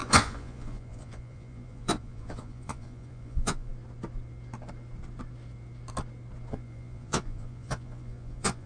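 Plastic Rubik's Magic tiles clicking and tapping against each other and the tabletop as they are flipped and set down by hand: about ten scattered sharp clicks, the loudest about half a second in.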